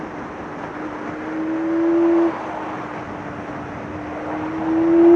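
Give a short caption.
Yamaha R6 sport bike's inline-four engine at speed on track, heard from on board over a rush of wind.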